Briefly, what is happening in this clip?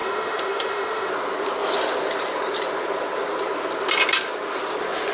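Metal parts of a Coleman 200A gasoline lantern and small tools clinking and tapping against each other and a stainless steel tray as the lantern is taken apart to remove its brass generator. Short, sharp knocks come at irregular intervals, some much louder than others.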